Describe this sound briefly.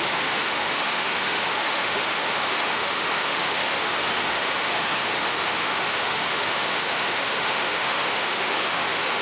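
Waterfall of many thin streams falling from a mossy overhang and splashing into a pool, making a steady, even hiss of falling water.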